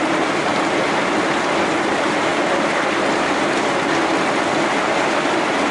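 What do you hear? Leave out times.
Heavy rain pouring down steadily, an even, unbroken hiss of rainfall.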